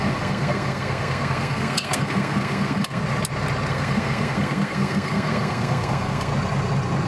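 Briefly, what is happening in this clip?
Small boat's engine running steadily at idle, a low even drone, with a few light clicks from gear being handled on deck.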